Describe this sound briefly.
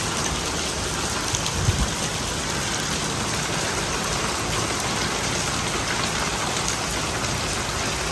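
Heavy rain falling steadily and pattering on hard surfaces, with scattered sharper drop ticks.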